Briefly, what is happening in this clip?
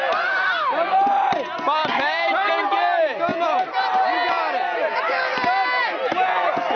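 Many spectators shouting and yelling encouragement at once, voices overlapping without a break. Under the shouting, an axe strikes again and again into a yellow-poplar cant being chopped underhand.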